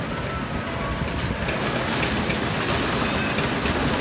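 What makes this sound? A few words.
construction machinery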